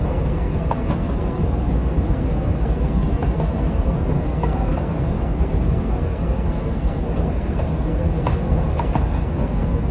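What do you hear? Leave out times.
Pingxi Line diesel railcar running slowly, heard from on board: a steady low rumble of engine and wheels, with a few scattered sharp clicks.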